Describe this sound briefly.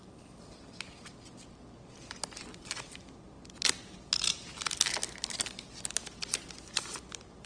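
Trading cards being handled and shuffled, with light scattered clicks.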